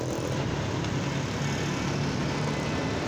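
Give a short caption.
Steady street traffic noise, with the engines of passing cars and motorcycles running under it.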